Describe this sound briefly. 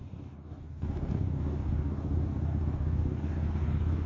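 An engine idling with a steady low rumble.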